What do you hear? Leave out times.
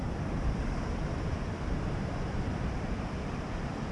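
Ocean surf washing and foaming around the legs in shallow water, a steady rushing hiss, with wind buffeting the microphone as a low rumble.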